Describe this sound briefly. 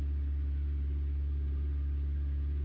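Four-cylinder dirt-track race car's engine running steadily at a low, even speed, heard from inside the car, its pitch rising and falling slightly now and then.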